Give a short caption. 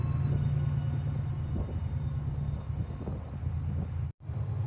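A Class 68 diesel locomotive's Caterpillar V16 engine runs with a deep, steady drone as it hauls coaches past the platform.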